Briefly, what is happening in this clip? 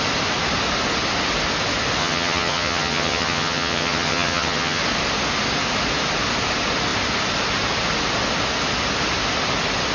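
Tall waterfall pouring over a sandstone cliff into a rocky gorge.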